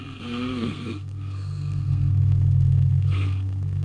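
A man snoring in several rasping breaths over a steady low hum that grows louder.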